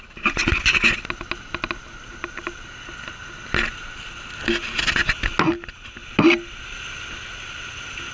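A run of knocks and clanks as a pickup's hood is raised and a metal pitcher is handled, the loudest a single thunk about six and a half seconds in. Near the end, water is poured into the windshield washer reservoir.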